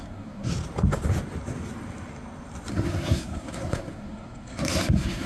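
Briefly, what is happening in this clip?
Handling noise: scattered soft rustles and light bumps as a basketball shoe is turned and its lining touched by hand.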